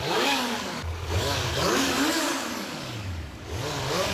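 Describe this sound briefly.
Kawasaki Z900's inline-four engine through its stock exhaust, free-revved at a standstill: about six throttle blips that rise and fall in pitch, each dropping back to a steady idle.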